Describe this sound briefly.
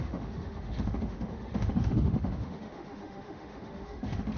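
Caterpillar 955 track loader's engine starting.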